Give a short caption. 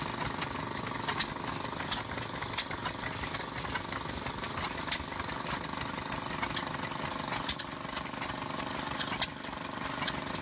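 Antique stationary gasoline engines running.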